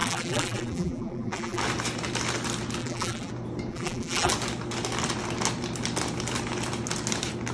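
Thin plastic zip-top bag crinkling as it is opened and emptied, with a run of small clicks and taps as cherry tomatoes are tipped onto a wooden cutting board. A low steady hum runs underneath.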